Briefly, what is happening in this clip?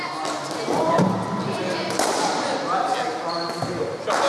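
Cricket ball impacts in an indoor net hall: three sharp knocks of ball on pitch, bat and netting.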